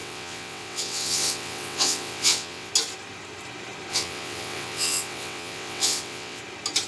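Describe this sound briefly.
Metal spatula stirring fusilli in cream sauce around a metal wok, scraping along the pan and clinking against its rim in irregular sharp knocks, many times.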